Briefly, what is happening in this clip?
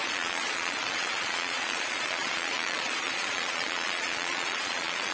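Heavy rain falling steadily on gravel and puddled ground, an even dense hiss of drops with no let-up.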